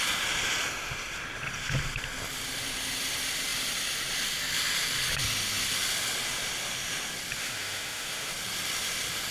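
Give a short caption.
Personal watercraft engine running with its pitch rising and falling, under rushing water spray and wind buffeting an action camera's microphone. A few sharp knocks.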